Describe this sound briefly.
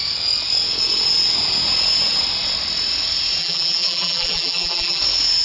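Small electric RC micro helicopter.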